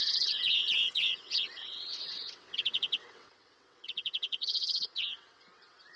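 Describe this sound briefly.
Birds calling.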